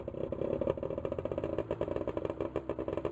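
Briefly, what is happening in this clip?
Freshly rebuilt 1973 Johnson 50 hp two-stroke, two-cylinder outboard motor running in neutral with the cowling off, a steady rapid firing clatter.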